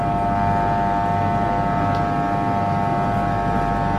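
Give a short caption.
East Coast InterCity 225 electric train pulling slowly out of the platform: a steady electric whine of several tones.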